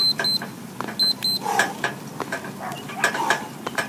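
Tabata interval timer beeping: two quick pairs of short high beeps, marking the end of an interval right after a countdown. Scattered light clicks and knocks follow.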